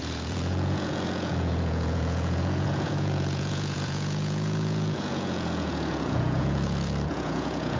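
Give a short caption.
Infantry fighting vehicle's engine running under load as it drives over rough ground, heard close up from on its deck; the engine note rises and falls repeatedly with the throttle, over a steady rushing noise.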